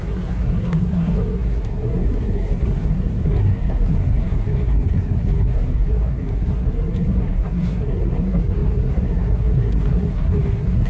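Car interior noise while driving on a dirt field track: a steady low rumble of engine and tyres on the rutted ground, with a few faint knocks.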